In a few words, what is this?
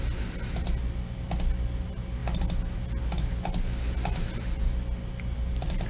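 computer mouse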